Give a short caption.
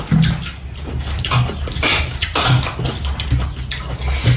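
Spoon and fingers clinking and scraping on steel plates during a meal.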